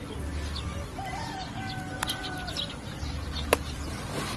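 A rooster crowing once, one drawn-out call starting about a second in. Later there are two sharp clicks.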